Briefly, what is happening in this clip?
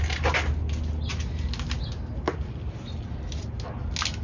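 Pruning shears snipping and gloved hands rustling among dragon fruit.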